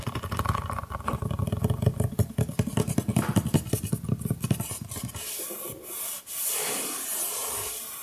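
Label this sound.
wooden box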